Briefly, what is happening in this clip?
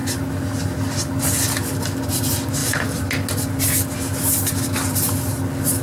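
Soft rubbing and scattered light clicks of a smartphone being pressed back into its black Spigen case by hand.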